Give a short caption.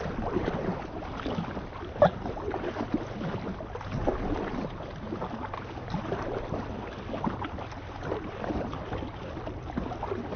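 Paddling an inflatable Alpacka Classic packraft into a light headwind: paddle strokes splash and small waves slap against the hull, with wind buffeting the microphone.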